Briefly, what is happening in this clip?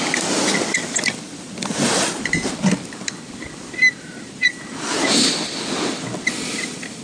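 Handling noises of ice-fishing gear: a cone-shaped bait feeder dipped into a bucket of groundbait and filled.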